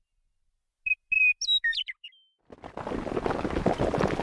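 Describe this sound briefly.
Birds chirping and whistling in short phrases.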